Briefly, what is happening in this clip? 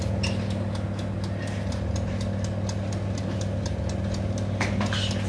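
Countertop electric oven running: a steady low hum with its mechanical timer dial ticking evenly as it counts down.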